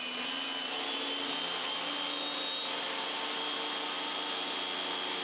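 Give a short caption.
Table saw starting up with a rising whine and running at speed while its blade cuts a notch along a pine 2x4, the whine dipping under load as the board is fed through.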